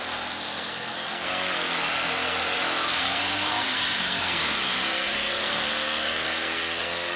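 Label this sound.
race car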